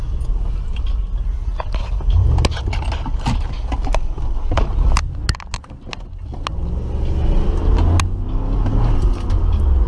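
Low, steady rumble of a car running, heard from inside the cabin. It is mixed with scattered clicks, knocks and scrapes from the camera being handled and shifted around. The rumble dips briefly about five and a half seconds in.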